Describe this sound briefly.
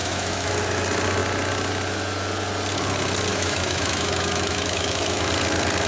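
Stump grinder's engine running under load while its toothed cutting wheel grinds into an oak stump, a steady engine drone mixed with the noise of wood being chewed to chips.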